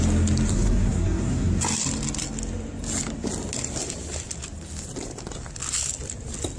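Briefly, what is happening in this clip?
A plastic bag of dry cat food crinkles, and kibble rattles onto a plate in short crackling bursts.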